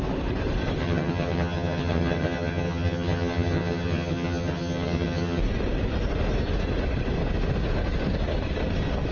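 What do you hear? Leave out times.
A six-unit lash-up of diesel-electric locomotives (EMD SD70ACe and SD40-2, GE C40-9, ES40DC and C40-8W) running past under power.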